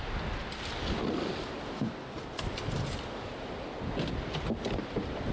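Wind buffeting the microphone over the rush of surf, with a few sharp clicks and knocks as a plastic cooler lid is handled and opened near the end.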